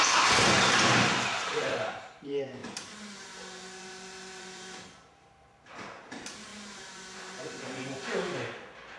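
The starter cranks the Mercedes 190E Cosworth's 16-valve four-cylinder engine, loudly for about two seconds before fading, and the engine does not catch and run: too little starting fuel, which the crew mean to fix by raising the starting fuel. A quieter steady hum follows for a couple of seconds.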